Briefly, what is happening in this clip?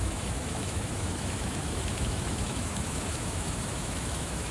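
Steady outdoor city street ambience.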